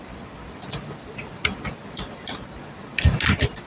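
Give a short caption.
Computer mouse clicks and keyboard keystrokes while drafting in CAD software: single clicks scattered through the clip.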